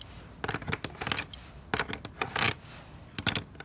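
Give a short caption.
Stainless steel gasoline deck fill cap being turned and screwed into its deck fitting with a metal cap key: irregular metallic clicks, clinks and scrapes.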